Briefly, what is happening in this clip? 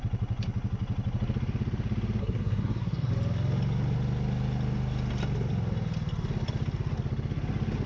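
Honda Rancher 420 ATV's engine running under load while climbing a steep trail.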